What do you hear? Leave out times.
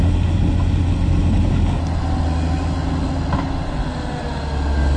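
Caterpillar 140M motor grader's diesel engine running steadily under load as the machine grades the road.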